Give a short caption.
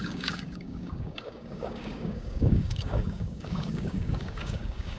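Water slapping against the hull of a small boat, with wind on the microphone and scattered knocks and clicks from rod and gear being handled.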